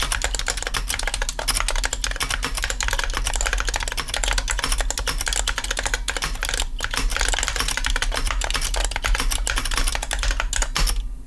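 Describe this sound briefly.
Typing on a 1970 Micro Switch 53RW4-1 keyboard with magnetic reed switches, on a bare board without a case: a fast, dense stream of key clicks.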